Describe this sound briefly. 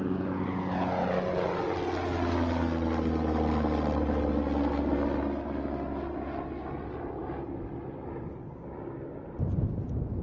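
General Atomics Predator-series drone's propeller engine as the aircraft flies low past.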